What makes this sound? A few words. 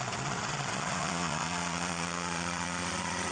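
paramotor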